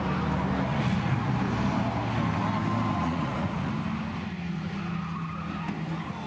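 Banger race cars' engines running loudly as a pack circles the track, with tyres skidding on the surface. The engine noise eases a little about halfway through, and a few short falling whines come near the end.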